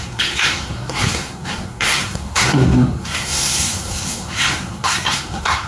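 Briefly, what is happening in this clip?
A cat scratching and digging in cat litter in a plastic basin to bury its waste: a run of short gritty scrapes.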